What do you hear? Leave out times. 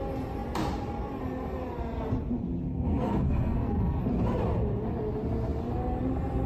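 Power liftgate of a 2017 Chevy Equinox LT driven by its electric power strut: a faint steady motor whine as the gate moves.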